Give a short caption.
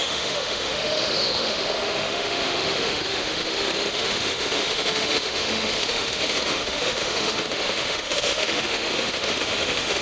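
Small petrol go-kart engines running hard, their pitch rising and falling as the karts accelerate and lift through the corners.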